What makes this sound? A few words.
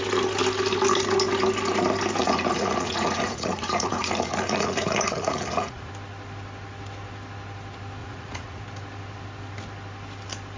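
pouring water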